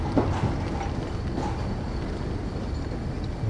Vissershaven, Den Haag, Nederland - Wind blowing through 'The Hague Beach Stadium'
A stormy wind blowing through a deserted Beach Stadium in Scheveningen. The sound was more spectacular and diverse on a few other spots but I don't have the right equipment for that kind of wind.
Binaural recording.
Den Haag, Netherlands, 11 July 2016, ~21:00